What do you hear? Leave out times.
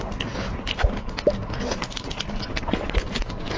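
Close-miked shell of a cooked lobster being cracked and peeled by gloved hands: a steady run of short clicks, cracks and crunches.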